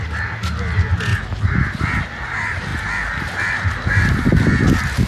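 Birds giving harsh cawing calls in a rapid run, about three a second, with several low thumps about four to five seconds in.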